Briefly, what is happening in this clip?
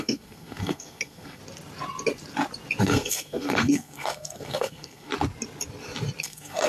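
Close-miked mouth sounds of someone eating a wet grey paste from the fingers: irregular sticky smacks, squelches and small crunches.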